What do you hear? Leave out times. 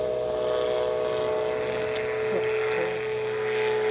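An engine droning steadily at an even pitch.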